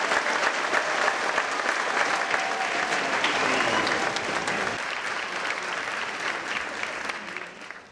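A large audience applauding, dense clapping that fades out about seven and a half seconds in.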